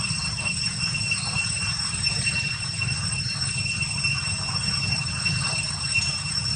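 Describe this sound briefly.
Steady, unbroken high-pitched insect buzz with a ringing edge, typical of tropical forest insects, over a low background rumble.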